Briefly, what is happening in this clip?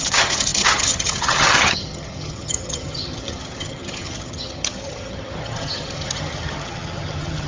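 Soft scraping of a silicone whisk through thick cookie dough in a glass bowl.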